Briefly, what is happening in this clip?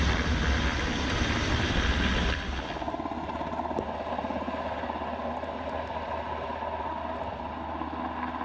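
Helicopter rotors and turbines heard close up, with heavy rotor downwash buffeting the microphone as a loud low rumble.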